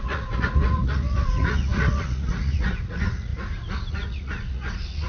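Chickens clucking and calling while they forage, with one drawn-out even call over the first second and a half and many short rising chirps through the rest.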